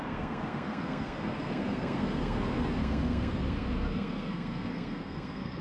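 A car moving slowly along a paved street, a low engine-and-tyre rumble that swells about halfway through, over steady outdoor street noise.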